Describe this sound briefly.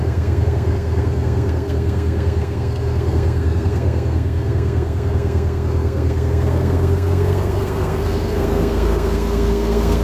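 Van's RV-4 light aircraft's piston engine and propeller running steadily at low ground power, heard from inside the cockpit as the plane moves on the ground.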